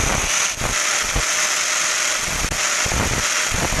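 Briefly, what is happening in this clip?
Electric angle grinder with an abrasive disc grinding down a weld on a worn oil-pump drive shaft, a steady high grinding hiss.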